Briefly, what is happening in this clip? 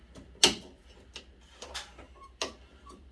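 A few sharp clicks and knocks as the ribbed plastic filter hose is pinched and pressed into a clip on the aquarium's rim.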